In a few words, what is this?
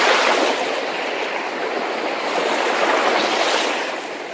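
waves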